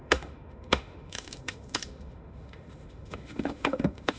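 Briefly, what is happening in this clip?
Hatchet chopping and splitting firewood into kindling: a dozen or so sharp chops at uneven intervals.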